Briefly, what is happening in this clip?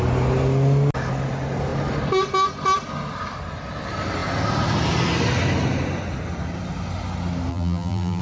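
Heavy truck diesel engines running and pulling away in slow traffic.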